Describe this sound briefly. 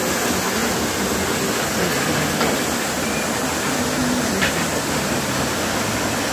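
Kapildhara waterfall on the Narmada river: water falling onto rocks, a steady rushing hiss.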